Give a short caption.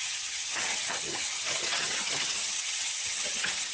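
Bread and cheese frying in butter in a nonstick pan.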